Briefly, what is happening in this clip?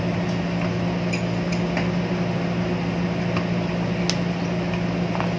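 Scattered light clicks and clinks of a DVR circuit board and its SATA cable being handled and set down on the metal chassis.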